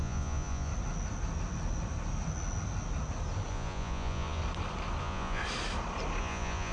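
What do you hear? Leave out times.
Steady low outdoor rumble, like distant city traffic or wind on the microphone.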